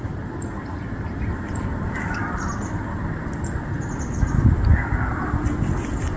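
Birds calling outdoors: a harsh call about two seconds in and another about five seconds in, with small high chirps scattered between, over a low rumble that grows louder in the second half.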